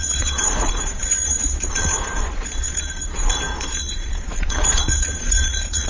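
Mountain biker's heavy, rhythmic breathing while pedalling up a steep rocky climb, with occasional clicks and knocks of the tyres over loose rock and a steady low rumble.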